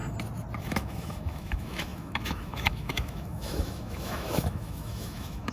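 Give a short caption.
A farrier's hoof knife paring a horse's hoof sole: irregular short scraping and clicking cuts.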